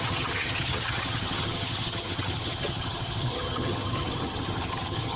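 Motorcycle engine running with an even low pulsing, while insects buzz high in the background.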